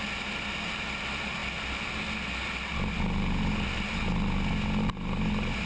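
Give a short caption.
Cessna 172's engine and propeller running during the roll along the runway, heard from a camera on the wing with wind noise.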